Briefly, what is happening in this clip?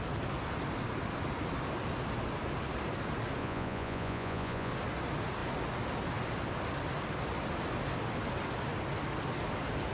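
River rapids rushing steadily, a loud even noise of white water.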